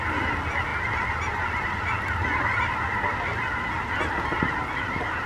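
A large flock of geese flying overhead, many birds honking at once in a dense, continuous chorus.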